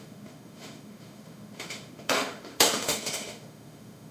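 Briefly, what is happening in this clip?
Hard plastic toys clattering as a baby handles them: a few faint taps.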